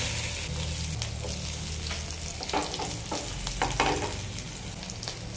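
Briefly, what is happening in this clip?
Whole boiled eggs sizzling as they shallow-fry in hot oil in a pan.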